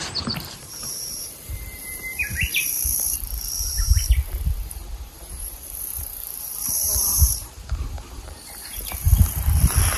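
Insects trilling in high-pitched spells of a second or two, over gusts of wind rumbling on the microphone, with a short chirping call about one and a half to two and a half seconds in.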